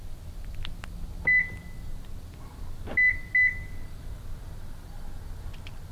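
A Lexus car's beeper answers the key fob: one short beep about a second in, then two quick beeps about two and a half seconds in, all at the same pitch and each fading briefly. Faint clicks come just before the first beep, over a low steady outdoor rumble.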